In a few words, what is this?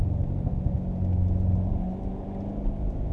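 car engine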